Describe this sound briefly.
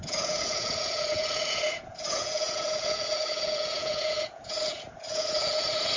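Wood lathe spinning a wooden vase blank while a hand-held gouge cuts into it: a steady hum under a rough scraping cutting noise.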